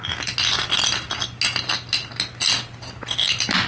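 Handling noise from toy figures being moved over a concrete floor: a string of small clicks, taps and rustles, with one louder knock near the end.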